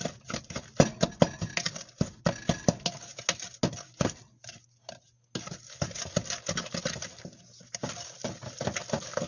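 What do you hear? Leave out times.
A spoon beating butter, sugar and egg by hand in a glass mixing bowl.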